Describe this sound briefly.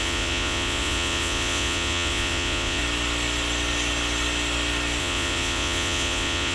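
Husky HVLP gravity-feed spray gun with a 1.4 mm tip spraying primer.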